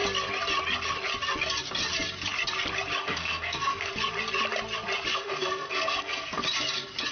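Freshly added cornmeal being stirred in a pot of liquid, a utensil scraping and swishing against the pot in quick, continuous strokes. A steady hum runs underneath.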